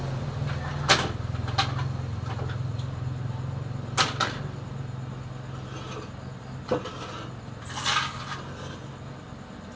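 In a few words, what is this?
circuit boards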